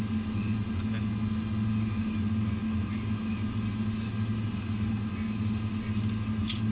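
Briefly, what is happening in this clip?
Steady low drone inside an airliner's cockpit as it taxis, engines at idle, with a few faint clicks scattered through it.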